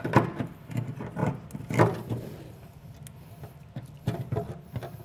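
Plastic wiring plug and wires being worked through a hole in a truck bed wall, knocking and scraping against its edge in irregular clicks and rustles. There are two bursts of handling, separated by a quieter spell in the middle.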